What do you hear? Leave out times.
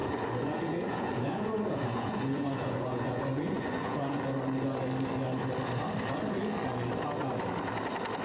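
Military utility helicopter hovering low overhead, its rotor and turbine running loud and steady throughout.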